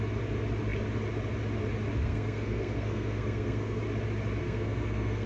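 Steady low hum and hiss of room background noise, with faint clicks from a plastic action figure being handled.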